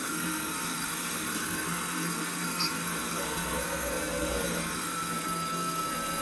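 Hutt DDC55 window-cleaning robot's suction fan running, a steady hiss with a whine, like a vacuum cleaner. This is the suction that holds the robot to the window glass.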